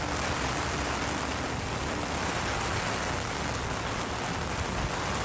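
Heavy rain pouring steadily, an even dense hiss of water falling on foliage and ground.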